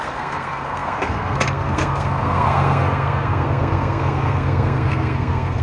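A steady low engine hum that comes in about a second in and grows a little louder, with a faint rushing noise over it.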